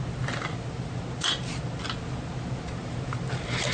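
Paper banknotes being handled and counted by hand, giving a few short crisp flicks and rustles, the loudest about one and a half seconds in.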